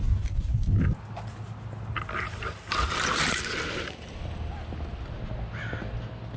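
Palm fronds brushing and scraping across a GoPro's housing, a loud rustling hiss about three seconds in that lasts about a second. Before it, wind and handling rumble on the camera's microphone.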